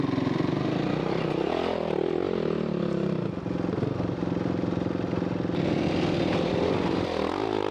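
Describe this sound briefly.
Dirt bike engine running and revving, its pitch rising and falling.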